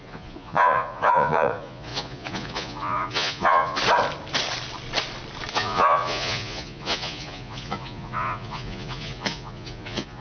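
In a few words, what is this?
dog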